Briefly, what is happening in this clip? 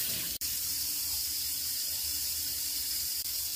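Kitchen tap running into a stainless-steel sink, filling a cup held under the stream.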